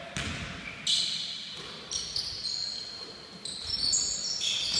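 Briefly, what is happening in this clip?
Basketball bouncing on a hardwood gym floor at an uneven pace, echoing in the large hall, with short high-pitched squeaks of players' shoes on the floor.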